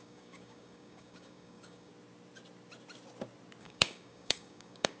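Copic alcohol markers being handled as one marker is swapped for another: a few faint ticks, then three sharp plastic clicks about half a second apart, over a faint steady hum.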